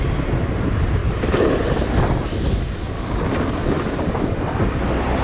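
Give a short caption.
Motorcycle engine running as the bike pulls away from a stop and rides on, with wind rushing over the microphone.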